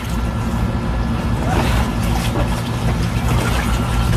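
Water sloshing with a few light splashes in an inflatable paddling pool as children move about in it, over a steady low rumble.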